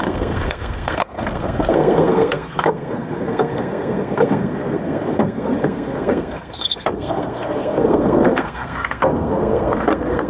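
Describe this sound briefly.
Skateboard wheels rolling over paving bricks and concrete, broken several times by the sharp cracks of tail pops and boards landing.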